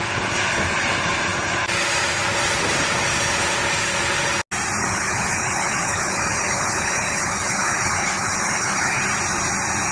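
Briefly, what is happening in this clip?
A-10C Thunderbolt II's General Electric TF34 turbofan engines running at ground idle during an engines-running turn, a steady loud rushing noise with a steady whine.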